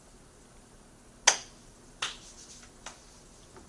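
Three sharp hand slaps about three-quarters of a second apart, the first the loudest, with a faint fourth one near the end.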